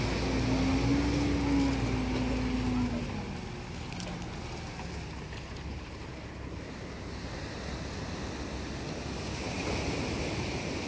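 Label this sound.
wheel loader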